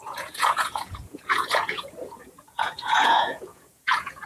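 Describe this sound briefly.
Water splashing and dripping in irregular bursts.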